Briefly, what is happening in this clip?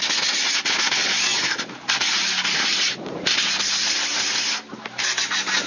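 Handheld electric angle grinder with a cutting disc trimming excess fiberglass cloth off the edge of a foam boat hull. The grinding noise is steady, with several brief breaks.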